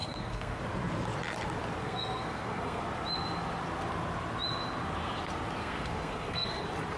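Steady rush of river water, with a short high chirp repeating every second or two and a few faint clicks; the sound cuts out for an instant near the start.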